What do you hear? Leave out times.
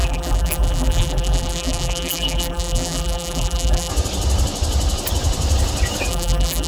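Outdoor garden ambience: a steady low rumble under insects buzzing.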